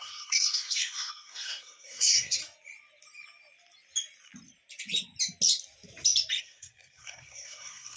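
Small pet parrots in an aviary calling in short, sharp chirps and squawks, in irregular bursts, the loudest coming near the end.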